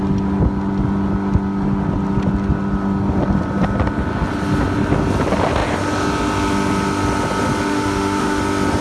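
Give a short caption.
Mercury 20 hp four-stroke outboard running steadily at speed on a small boat, with rushing water and wind buffeting the microphone.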